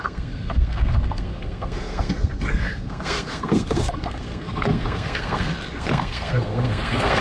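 Wind rumbling on the microphone, with scattered knocks and clatter as fishing gear is handled in a small boat.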